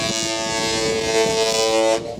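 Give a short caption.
Great Lakes freighter's ship horn sounding a salute.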